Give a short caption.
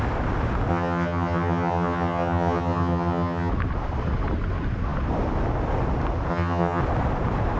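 Loud, steady wind rushing over the camera microphone from the airspeed of flight under a speed wing, easing briefly a few times.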